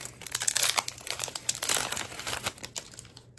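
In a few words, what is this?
pack wrapper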